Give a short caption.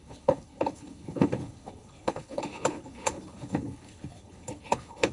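Metal wrench clicking and knocking on the centre bolt of a top-load washing machine's pulsator as the bolt is turned loose: a string of irregular sharp clicks.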